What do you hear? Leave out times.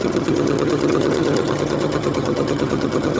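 Janome Skyline S9 sewing machine stitching at speed in free-motion quilting, its needle making a rapid, even patter as the fabric is moved freely under the spring foot.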